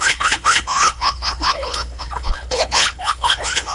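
Several people laughing hard together in quick, high-pitched bursts of a few a second, easing briefly in the middle and then picking up again.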